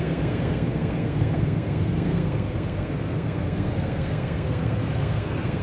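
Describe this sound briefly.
Steady low rumble of a motorcycle engine and road noise, heard from the rider's seat while crawling through heavy traffic of motorcycles, cars and buses.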